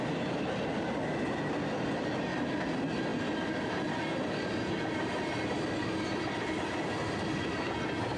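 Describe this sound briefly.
Norfolk Southern freight train's cars rolling past on the rails: a loud, steady rumble of wheels on track that carries on unbroken.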